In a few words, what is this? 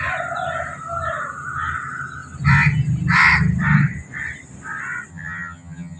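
crow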